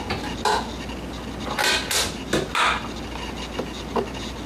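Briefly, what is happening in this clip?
Snap-on lid being prised off a plastic food container.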